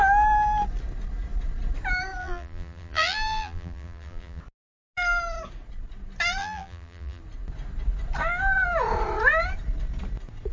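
Cat meowing, about seven separate meows; the longest and loudest comes about eight and a half seconds in, and the last falls in pitch.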